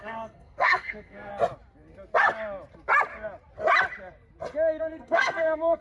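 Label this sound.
dog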